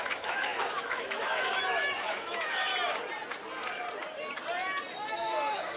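Distant shouting of players and onlookers on a lacrosse field during play, many voices calling out in short bursts, with scattered sharp clacks.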